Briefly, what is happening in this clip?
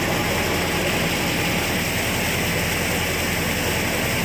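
Mahindra Arjun Novo 605 DI-i 4WD tractor engine running steadily under load, driving a rotavator whose blades churn wet paddy-field mud.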